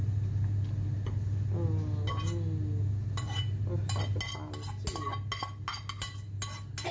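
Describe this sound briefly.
Metal utensil clinking and scraping against a metal pot as hot meatball soup is ladled out.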